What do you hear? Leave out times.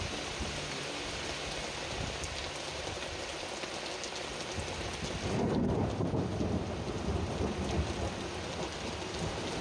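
Steady rain falling, with rolling thunder.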